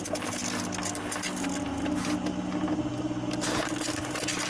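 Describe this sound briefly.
Light clicks and small metallic taps from hands handling thin wires and a soldering iron on an LED strip while soldering on its leads.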